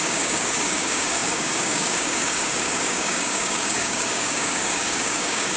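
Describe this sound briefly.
A steady, even rushing noise with no speech or other events in it.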